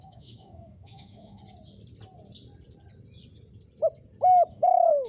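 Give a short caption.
Spotted dove cooing.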